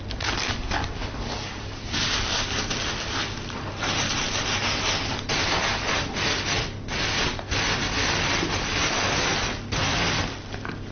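Wrapping paper being torn and crumpled as a present is unwrapped, in irregular rustling bursts that die down near the end.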